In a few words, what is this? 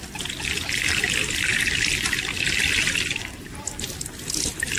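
watering can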